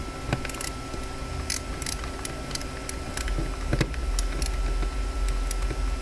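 Precision screwdriver working a small screw that won't come out of the hotspot's circuit board: scattered clicks and scrapes of the bit against the screw and the metal case, over a steady hum.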